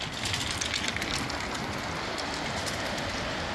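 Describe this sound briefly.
Waves breaking and washing up a shingle beach.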